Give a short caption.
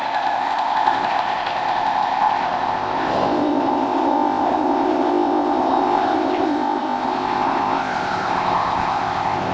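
Compact tractor's engine running under load while it pushes snow with a rear blade.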